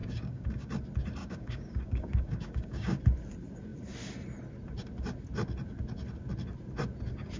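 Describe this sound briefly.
Parker 50 Falcon fountain pen's integrated nib scratching on paper as it writes, in many short strokes.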